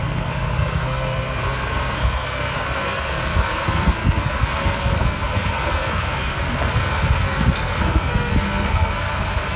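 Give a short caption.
Dump truck's diesel engine running steadily.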